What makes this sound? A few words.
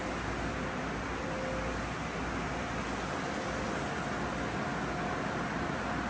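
car wash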